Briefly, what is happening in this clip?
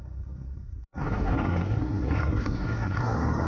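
Snowmobile engines running with a low, muffled rumble.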